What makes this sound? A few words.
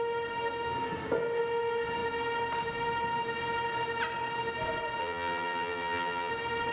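tone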